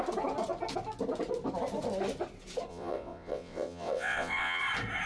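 Red junglefowl calling: a rooster crowing and hens clucking, with a higher-pitched call in the last second or so.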